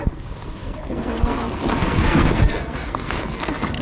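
Kayak paddles dipping and splashing in river water, with water swishing along an inflatable kayak's hull, growing louder about halfway through.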